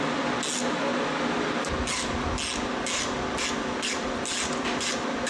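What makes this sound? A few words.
ratchet wrench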